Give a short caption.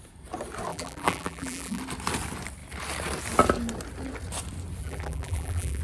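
Clear plastic bags crinkling and rustling as they are handled and opened, with a few sharp clicks among the rustle.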